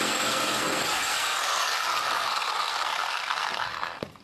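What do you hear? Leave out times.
Corded reciprocating saw cutting through corrugated plastic drainage pipe.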